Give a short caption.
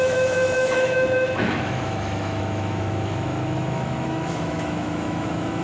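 MTR M-Train metro heard from on board.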